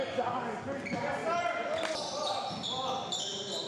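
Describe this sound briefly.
Indoor basketball game in a gym: the ball bouncing on the hardwood floor among many short squeaks, with players' voices echoing around the hall.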